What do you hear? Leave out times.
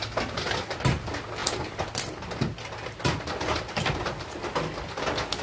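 Dry cinnamon bark quills being handled and fitted together by hand on a concrete floor: a quick, irregular run of small crackles, clicks and light taps.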